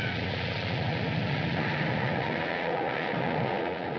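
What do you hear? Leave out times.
Small propeller plane's engine running loudly as it takes off, a dense rumbling drone.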